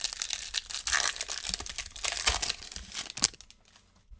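Baseball card pack wrapper being torn open and crinkled by hand, a dense run of crackling ending in one sharp crackle about three and a half seconds in, then much quieter.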